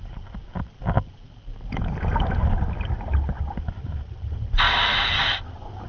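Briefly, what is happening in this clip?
A scuba diver breathing through a regulator underwater: stretches of low, bubbling rumble from exhaled air alternate with short, loud hisses, five of them.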